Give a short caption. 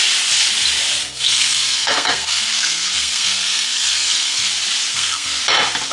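Sliced cremini mushrooms sizzling in hot oil in a stainless steel frying pan as the pan is tossed over a gas flame.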